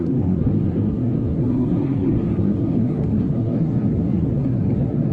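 Steady airliner cabin noise: jet engine and airflow rumble heard through the cabin window, low and even, with a faint steady hum above it. The flaps are out, so the airliner is on approach.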